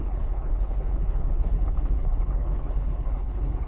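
Semi-truck's diesel engine and drivetrain running steadily under way, heard from inside the cab as a continuous low drone.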